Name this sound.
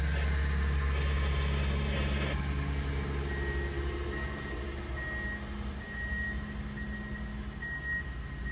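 maintenance machine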